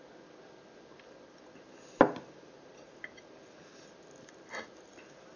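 A drinking glass set down on the table with one sharp knock about two seconds in, then a faint click and, about four and a half seconds in, a short, softer clatter of a fork on the plate, over faint room hiss.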